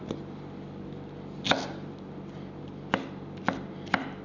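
Kitchen knife dicing pineapple flesh into cubes, the blade striking the chopping board: one strike a little under one and a half seconds in, then a steady run of strikes about two a second from about two and a half seconds in.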